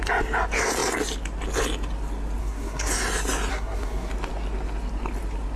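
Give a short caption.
Close-up mouth sounds of a person biting into and chewing chunks of meat coated in chili-oil sauce, with wet smacking. It comes in bursts.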